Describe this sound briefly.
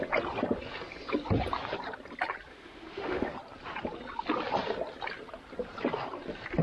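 Canoe paddle strokes.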